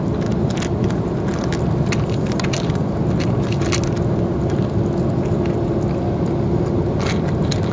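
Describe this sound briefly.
Two cats eating dry kibble and wet food from plastic bowls: irregular crunching and chewing with small clicks.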